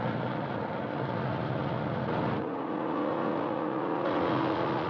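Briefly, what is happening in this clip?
Car engines running steadily at highway speed.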